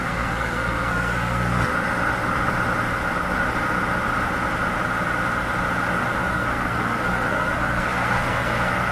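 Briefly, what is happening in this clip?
Road vehicle running at speed: steady tyre and road noise with a low hum.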